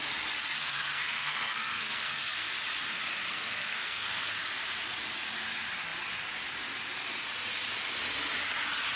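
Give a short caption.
HO scale model train pulling a string of freight cars around a loop of track, a steady rattling whir of metal wheels on the rails and its small electric motor.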